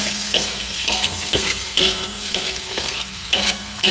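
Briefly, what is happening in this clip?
Metal spatula scraping and knocking against a wok, each stroke leaving a short ringing tone, over the sizzle of egg, sausage and meatballs stir-frying.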